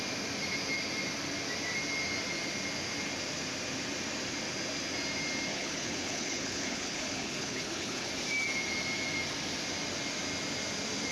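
Steady rushing hum of a building's ventilation, unchanging throughout.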